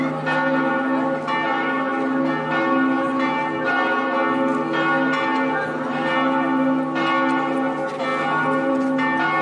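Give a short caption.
Several church bells ringing together in a continuous peal, their strokes overlapping so the tones ring on without a break.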